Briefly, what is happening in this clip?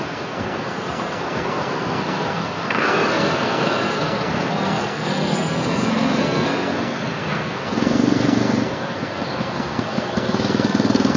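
Street traffic with motorbike and scooter engines running close by, swelling as bikes pull past several times over a steady traffic din.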